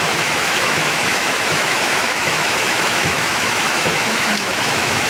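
Heavy rain and rushing floodwater on a street: a steady, loud hiss of falling rain and running water.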